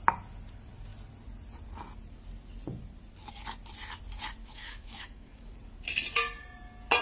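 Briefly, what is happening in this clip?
Stone pestle pounding garlic cloves in a stone mortar.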